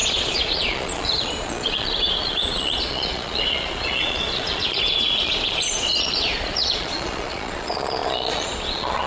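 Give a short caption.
Several songbirds singing in the surrounding forest.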